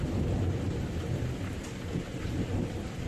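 Thunderstorm: thunder rumbling on and off over a heavy, steady downpour of rain.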